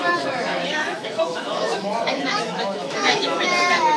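Chatter of many overlapping children's voices, with no single speaker standing out, in a large gymnastics hall.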